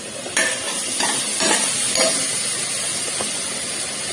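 A metal spatula stirring and scraping chopped onions, garlic paste and chilli powder frying in hot oil in a non-stick pot, with a steady sizzle. About five sharp scrapes and knocks of the spatula against the pot come in the first few seconds.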